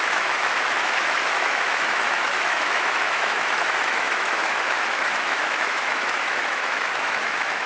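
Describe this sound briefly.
A large audience applauding.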